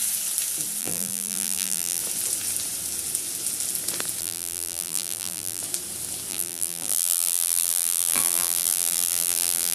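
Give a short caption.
Onions, garlic and green chillies sizzling in hot oil in a kadai, stirred with a metal spatula that clicks and scrapes against the pan.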